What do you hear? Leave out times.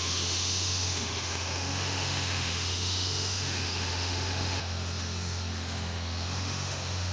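Petrol string trimmer (brush cutter) engine running steadily at high speed as its line cuts grass.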